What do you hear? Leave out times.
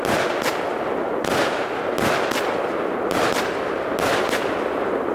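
A firework cake (battery) firing a rapid run of shots that burst into stars overhead.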